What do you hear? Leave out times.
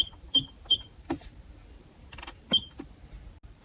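Computerized sewing machine: six short beeps as its stitch-selector buttons are pressed to set a zigzag stitch.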